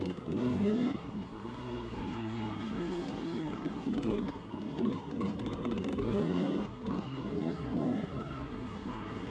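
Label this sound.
dirt bike engine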